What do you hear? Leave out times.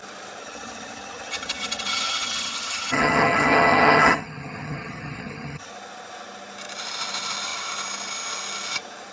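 Small benchtop bandsaw running, its blade cutting through a thin white sheet template in several loud hissing stretches, with a steady motor hum between cuts.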